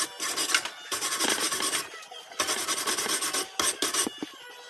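Hand wire brush scrubbed hard against metal in several bursts of quick back-and-forth strokes, a dry rasping scratch.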